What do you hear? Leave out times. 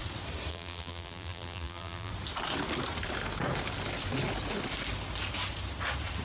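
Food sizzling on a charcoal grill, a steady hiss.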